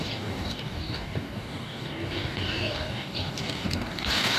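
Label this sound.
rustling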